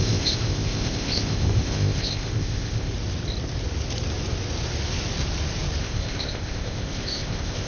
Lithuania, Utena, last years's reed in water - last years's reed in water
sounds in the grass, near water